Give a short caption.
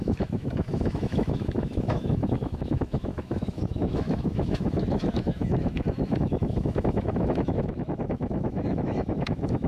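Small gasoline engine of a motorized outrigger boat running steadily, mixed with wind on the microphone.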